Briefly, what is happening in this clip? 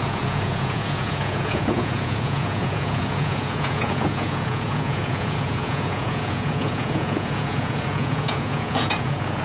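Vegetable-processing machinery running: a steady electric-motor hum under an even hiss, with a few sharp clicks or knocks.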